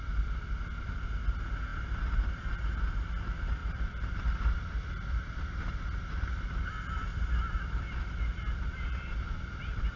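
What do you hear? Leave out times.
Cruiser motorcycle riding at a steady speed: the engine running with heavy wind buffeting the camera microphone, holding steady throughout without gear changes.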